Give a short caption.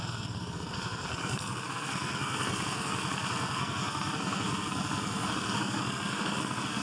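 Garden tractor engines running hard while the tractors churn through deep mud.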